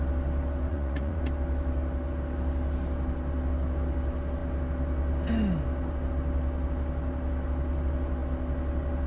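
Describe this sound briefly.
A car engine idling at a standstill, heard from inside the cabin as a steady low hum with a few faint clicks.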